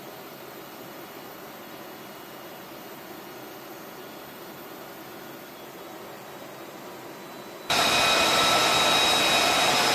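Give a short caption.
F-35B Lightning II's F135 jet engine running steadily on the ground, an even rushing noise with a steady high whine.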